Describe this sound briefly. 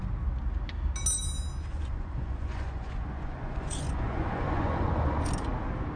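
A few sharp metallic clinks and one brief ringing clink from hand tools (socket wrench and sockets) handled under a car, over a steady low rumble.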